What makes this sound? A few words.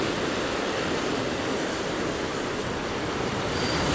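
ocean waves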